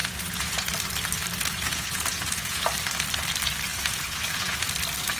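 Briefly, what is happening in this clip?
Raw chicken pieces sizzling in hot oil in a frying pan: a steady hiss with scattered crackling pops of spattering oil, while a plastic spatula stirs and turns the pieces against the pan.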